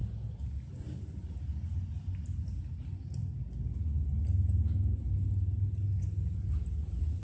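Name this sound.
rumble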